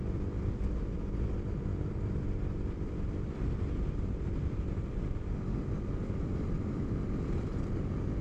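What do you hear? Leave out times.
Single-cylinder underbone motorcycle engine running on the road with wind rushing over the microphone.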